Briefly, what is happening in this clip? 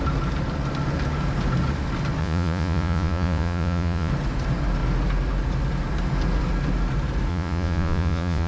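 Diesel engine of a JCB Pothole Pro road-repair machine running steadily, holding the same level throughout.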